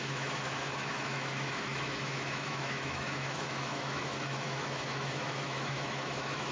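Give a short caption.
Gas torch flame burning with a steady hissing rush, heating the steel wrench so it can be bent.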